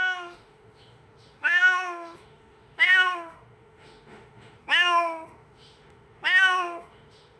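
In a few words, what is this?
cat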